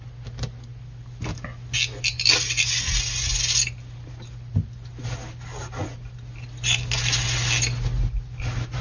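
Small metal power-valve parts being handled on a towel: scattered clicks and clinks. Two longer hissing bursts come about two seconds in and about seven seconds in, over a steady low hum.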